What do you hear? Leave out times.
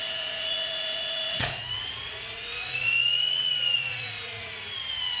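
The Ridgid 18V finish nailer's drive mechanism, a brushed DC motor spinning a flywheel through a belt, whining at speed on 12 volts.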